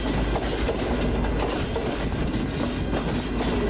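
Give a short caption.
Passenger train coaches rolling past a level crossing, loud and continuous, with the repeated clack of wheels crossing rail joints.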